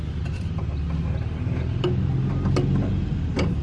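Intake pipe being worked by hand down into a car's engine bay: several scattered clicks and light knocks as it presses against the surrounding parts, over a low steady rumble.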